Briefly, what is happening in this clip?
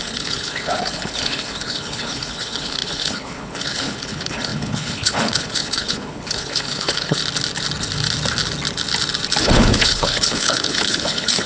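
Micro RC car's tiny drive motor and steering servo, run through a servo board used as a proportional speed controller, whirring and clicking through their small gears in short bursts.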